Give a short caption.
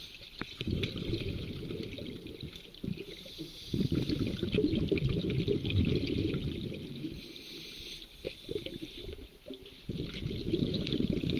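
Scuba diver breathing through a regulator underwater.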